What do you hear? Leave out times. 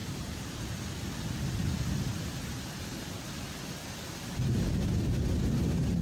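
Heavy rain falling steadily, with deep rolls of thunder rising and fading several times.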